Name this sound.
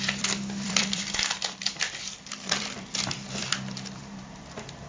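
plastic wrapper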